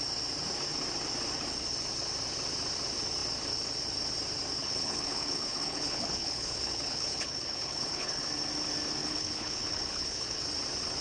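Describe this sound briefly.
Mercedes-Benz 1823 boom truck's diesel engine running steadily to work its Palfinger crane, a constant high-pitched whine over an even rumble.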